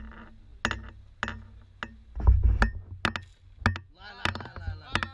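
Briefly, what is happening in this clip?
Irregular sharp clicks and knocks throughout.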